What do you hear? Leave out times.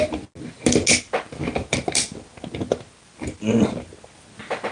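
A series of light clicks and knocks as toy train coaches are set down on wooden toy railway track and coupled to the engine by magnet.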